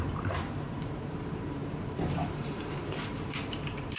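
Handling sounds of a shaver's cleaning station and the shaver being moved on a wooden table: a few scattered light clicks and knocks, with the loudest, sharpest click just before the end.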